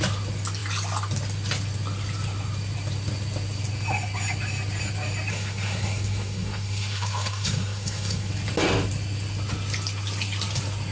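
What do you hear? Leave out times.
Washing dishes by hand in a kitchen sink.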